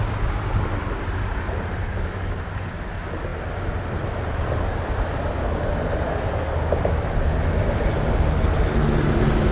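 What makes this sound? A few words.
road traffic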